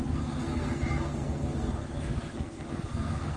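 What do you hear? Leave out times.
2021 GMC Yukon XL's engine idling steadily after a remote start, a low hum heard from close behind the vehicle.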